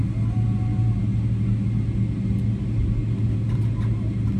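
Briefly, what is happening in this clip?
Boeing 777-300ER cabin noise while the jet rolls on the ground after landing: a steady low rumble from its GE90 engines and the airframe.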